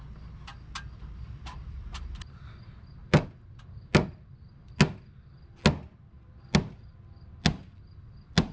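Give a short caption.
Hammer blows on wood: a few scattered knocks.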